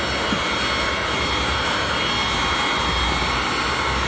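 Electric heat gun running steadily, its fan blowing a constant rush of air with a faint high whine, as it heat-shrinks window tint film to the curve of a windshield.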